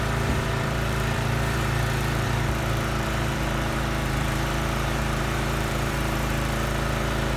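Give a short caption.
Huskee gas log splitter's small engine running steadily while it drives the splitter working through firewood rounds.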